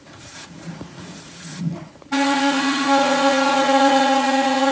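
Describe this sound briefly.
Scraping and rubbing of hand work at a tiled wall and with wooden boards, in irregular strokes.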